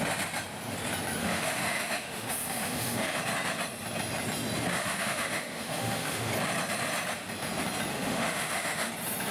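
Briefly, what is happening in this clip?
Double-stack intermodal well cars rolling past close by.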